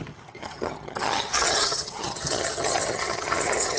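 Salt poured and scattered from a plastic bowl onto the ice packed around a steel bowl in a metal basin, to chill an ice-cream mixture. A gritty, rattling hiss of grains on ice and metal starts about a second in and keeps going.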